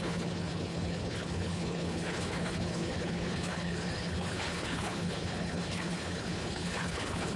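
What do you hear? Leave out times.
Semi-automatic two-piece carton folder gluer running: a steady motor-and-belt drone with a strong low hum, and frequent irregular clicks and knocks as corrugated cardboard blanks feed through.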